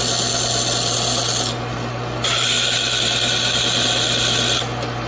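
Steel chisel bevel being ground against a sandpaper disc spinning in a drill press, refreshing the chisel's bevel: a steady scraping in two passes, with a short break about one and a half seconds in and a louder second pass that stops about four and a half seconds in. A steady low hum runs underneath.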